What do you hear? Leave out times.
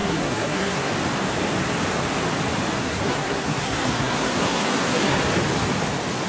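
Ocean surf breaking on a rocky shore.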